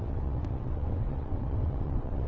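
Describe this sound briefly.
Steady low rumble of a car driving in traffic, engine and road noise, heard from inside the cabin.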